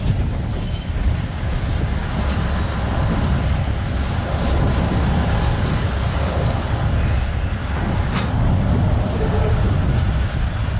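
GE 80-ton diesel-electric switcher locomotive running along the track, heard from its cab: a steady low engine rumble mixed with wheel-on-rail noise, with one sharp click about two thirds of the way through.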